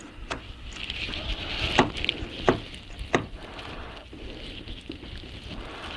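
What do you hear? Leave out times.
About five sharp knocks and clinks, irregularly spaced, on the Atlas 10F lathe's headstock spindle as it is driven out with a rubber mallet. The spindle is stuck in the headstock and barely moves. A steady high hiss lies underneath.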